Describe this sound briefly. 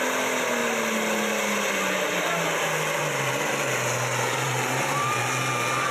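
International Harvester 1066 pulling tractor's turbocharged diesel engine running flat out.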